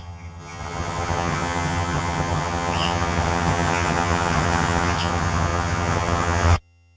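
Outdoor background noise: a steady low rumble with a hiss over it, swelling about half a second in and cutting out for half a second near the end.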